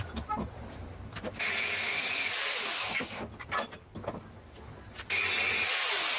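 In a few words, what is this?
angle grinder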